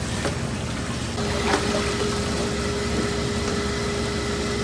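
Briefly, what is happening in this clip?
Hot water and blanched mushrooms poured from a pot into a plastic colander, water splashing and draining, over a steady kitchen hum.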